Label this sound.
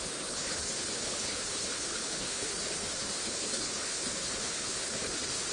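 river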